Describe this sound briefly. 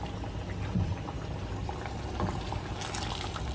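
Hot oil sizzling and bubbling around battered pickle spears deep-frying in a pan, with faint crackles throughout and a few light clicks from metal tongs.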